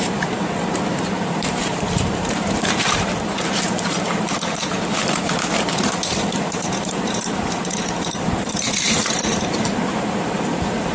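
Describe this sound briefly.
Doms wooden pencils clicking and rattling against one another as they are slid out of their cardboard box and handled.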